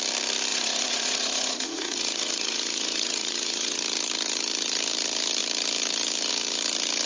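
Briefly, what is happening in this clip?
Motorcycle engine running steadily at highway speed, heard from on the bike with heavy wind rush over the microphone.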